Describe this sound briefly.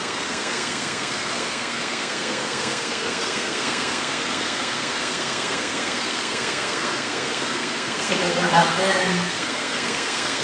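Steady rain falling in the background, heard as an even hiss.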